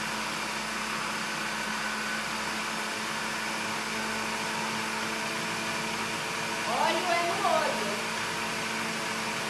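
Countertop blender motor running steadily at speed, a constant whir with a low hum, while oil is poured in to emulsify milk into mayonnaise. It cuts off abruptly near the end.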